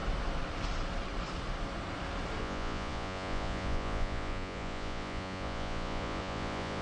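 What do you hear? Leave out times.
Airbus A340-300's four CFM56 turbofan engines running as the jet moves along the runway: a steady, loud jet noise with a low rumble and a faint even whine over it.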